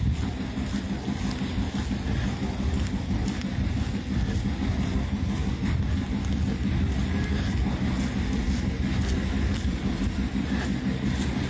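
Steady low rumble of wind buffeting a handheld phone's microphone in cold rain.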